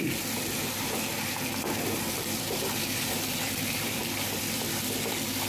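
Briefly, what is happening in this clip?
Marinated chicken pieces sizzling steadily as they sear over high heat in a non-stick pan. A wooden spatula stirs them, knocking against the pan a few times.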